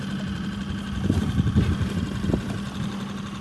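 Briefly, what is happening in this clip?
Small outboard motor running steadily at low trolling speed, a constant drone.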